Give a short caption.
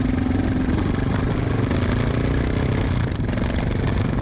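Suzuki DR650's single-cylinder four-stroke engine running under load as the bike climbs a dirt track, its engine speed rising and dipping a few times with the throttle.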